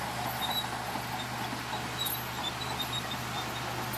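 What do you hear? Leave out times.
Shantui crawler bulldozer's diesel engine running steadily under load as it pushes sand. The engine note shifts abruptly several times.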